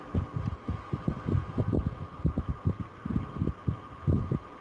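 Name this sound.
keyboard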